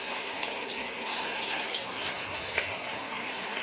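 Cabbage Manchurian balls deep-frying in hot oil in a kadai: a steady sizzle with scattered crackles.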